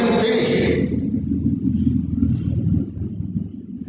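A man's voice briefly at the start, then a low, fluctuating rumble for about two and a half seconds that fades away just before the end.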